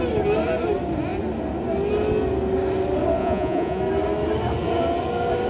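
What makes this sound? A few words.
race car engines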